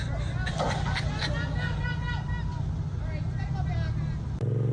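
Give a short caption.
Off-road vehicle engine sounds mixed with voices.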